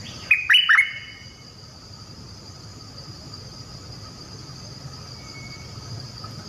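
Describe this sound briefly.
A caged male nok dok taeng decoy bird singing.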